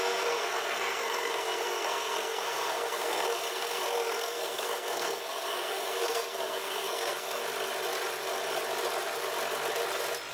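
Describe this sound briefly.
Makita DJR188 18V brushless cordless reciprocating saw cutting through square metal tubing with a metal-cutting blade: a harsh, rasping sawing noise.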